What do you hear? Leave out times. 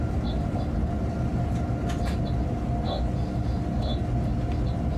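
Steady running noise of a freight train heard from the locomotive cab on the move: a dense low rumble with a constant hum, and short high chirps repeating irregularly.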